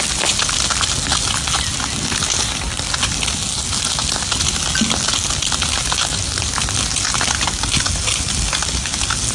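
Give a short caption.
Small wood fire crackling under fish roasting on sticks: irregular soft pops and clicks over a steady low hiss.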